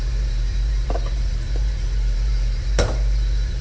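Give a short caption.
Steady low hum of a kitchen appliance's fan running, with a few light clicks and taps of utensils.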